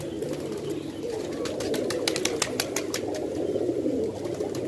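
Large flock of domestic pigeons cooing all together, with wing flapping and a quick run of sharp clicks about two to three seconds in.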